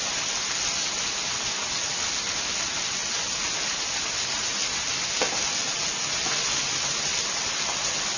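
Steady sizzle of thin marinated boneless steaks frying in a cast-iron skillet, with a couple of faint clicks from the vegetable peeler stripping carrots.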